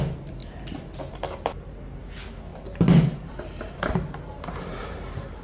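Plastic laptop being handled and set down on a wooden desk: a few sharp knocks and clicks, the loudest about two and a half seconds in, with small ticks between them.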